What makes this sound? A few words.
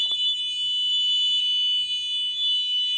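fire alarm horn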